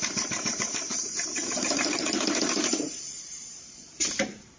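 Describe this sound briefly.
FIBC700 heavy-duty two-needle double-locked-stitch sewing machine stitching a seam through thick woven geotextile, with a fast, even stitching rhythm.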